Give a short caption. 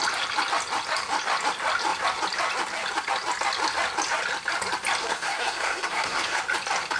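Beetroot pulp being worked with a spoon against a stainless-steel mesh sieve, a continuous wet scraping and squelching that flickers rapidly in level, with beetroot juice trickling through into a plastic jug below.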